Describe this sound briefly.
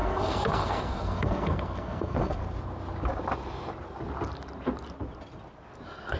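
A motor running steadily with a low hum.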